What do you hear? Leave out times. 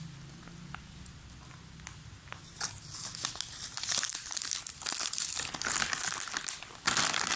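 Crinkly plastic snack packets and a foil chocolate wrapper being handled, pressed and rubbed by fingers: dense crinkling and crackling.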